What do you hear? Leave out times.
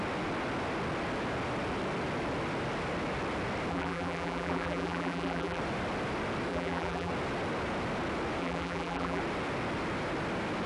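Engine and propeller of a T-28 airplane in flight, heard from a camera mounted under its belly: a loud, steady rush of engine, propeller and wind noise.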